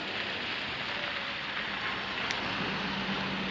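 BharatBenz sleeper coach's diesel engine running as the bus moves slowly at low speed, a steady rumble whose low hum grows stronger in the second half.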